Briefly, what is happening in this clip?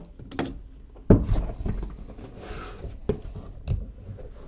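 Handling of a cardboard box as its lid is opened and its contents are lifted out of a foam insert: a series of light knocks and clicks.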